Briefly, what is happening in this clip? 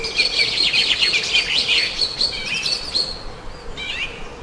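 Birds chirping and singing in short clear whistles and rapid chirp runs.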